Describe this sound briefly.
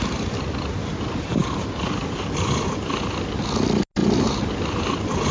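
Calico cat purring close to the microphone, a continuous low rumble with breathy hiss, with a few soft thumps.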